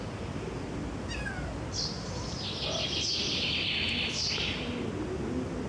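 Young kitten mewing with high, thin cries, loudest from about two and a half to four and a half seconds in, with short high chirps of small birds around it.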